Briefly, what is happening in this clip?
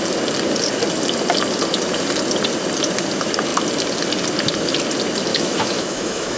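Heavy rain pouring steadily onto a camping tarp: a dense, even hiss with scattered small ticks of drops.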